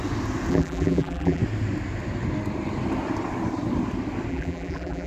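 Wind buffeting the microphone: a steady low rumble with a few stronger gusts about a second in.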